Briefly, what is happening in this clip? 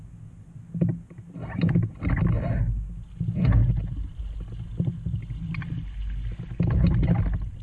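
Water splashing and sloshing against a kayak's hull, in irregular bursts over a low rumble, as the paddler braces on an orange paddle float beside the boat.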